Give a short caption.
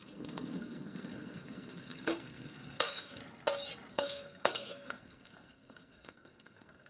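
Boiled chow mein noodles and their hot water poured from a steel wok into a steel colander.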